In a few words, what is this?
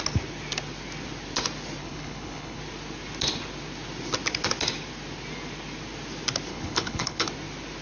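keyboard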